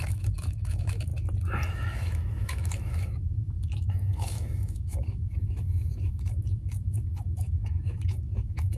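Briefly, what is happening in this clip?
A person chewing and biting French toast sticks close to the microphone, with many small irregular mouth clicks and crunches over a steady low hum.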